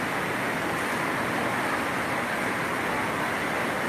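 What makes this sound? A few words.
background noise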